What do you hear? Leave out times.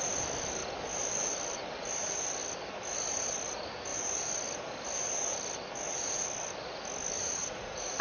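Insects chirping steadily in a high, even rhythm.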